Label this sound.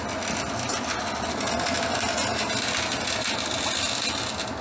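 cooking oil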